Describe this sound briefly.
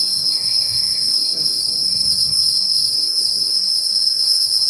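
A steady, high-pitched insect drone that holds without a break, with a few faint short chirps now and then.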